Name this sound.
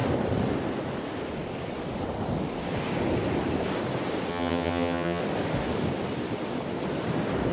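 ocean waves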